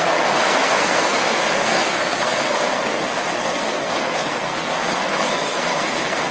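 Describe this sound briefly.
Gas torch flame burning with a steady rushing hiss as it is held against a metal sheet.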